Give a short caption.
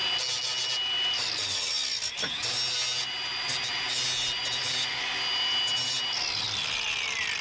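Cordless angle grinder cutting through the steel arms of a wall-mount bracket in three runs separated by pauses. Each run starts with a rising whine as the motor spins up and ends with a falling whine as it winds down.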